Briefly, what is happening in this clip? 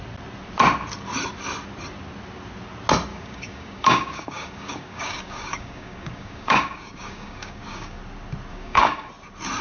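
Cleaver chopping a pork tail into rounds on a wooden chopping board.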